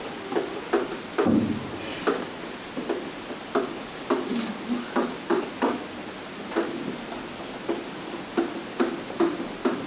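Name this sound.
whiteboard stylus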